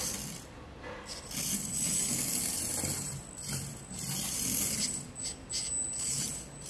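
SNT Q25 R27 1:64 micro RC car driving: its small electric motor and gears whir in stop-start bursts as the throttle comes on and off, with a thin high whine in some bursts.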